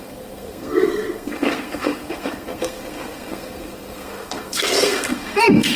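Red wine being sipped from a glass during a tasting, with quiet mouth and glass sounds and a louder slurp about five seconds in as air is drawn through the wine.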